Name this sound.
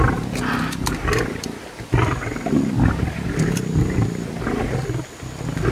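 lion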